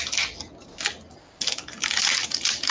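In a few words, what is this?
foil wrapper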